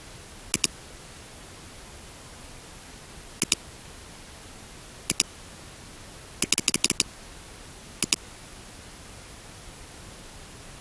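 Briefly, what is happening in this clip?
Computer mouse clicks, each a quick double tick of press and release, spaced irregularly.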